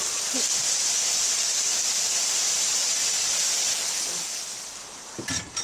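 Steady hiss of water falling and spilling at a wooden water wheel and flume, fading out about five seconds in. Then a single sharp knock and a click.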